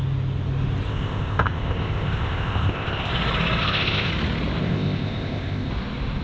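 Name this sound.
car engine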